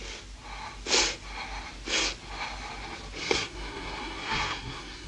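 A woman's sharp, breathy gasps, four of them about a second apart.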